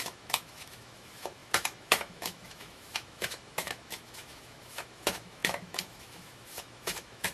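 A tarot deck being shuffled by hand: a string of sharp, irregular card snaps and slaps, two or three a second, with brief pauses.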